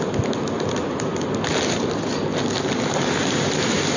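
Foil balloon crinkling as it is slowly pressed flat by hand, with air hissing out through an empty pen refill pushed into its valve. The hiss grows a little stronger about two seconds in.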